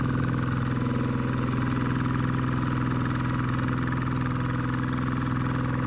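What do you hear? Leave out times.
Single-cylinder diesel engine of a two-wheel walking tractor (power tiller) running steadily under load as it hauls a loaded trailer through deep mud.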